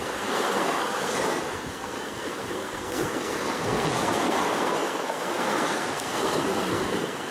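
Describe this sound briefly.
Small sea waves washing up on a sandy shore.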